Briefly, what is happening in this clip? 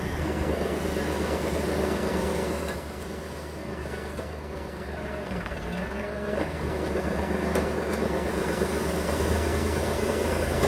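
Boom concrete pump truck running during a concrete pour: its diesel engine gives a steady low drone.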